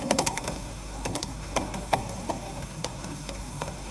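Typing on a laptop keyboard, faint: a quick run of key presses at the start, then single keystrokes every half second or so.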